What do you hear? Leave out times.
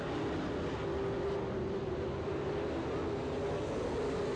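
A pack of dirt-track super stock race cars running at racing speed, several engines overlapping in a loud, steady drone that wavers in pitch as the cars go around the oval.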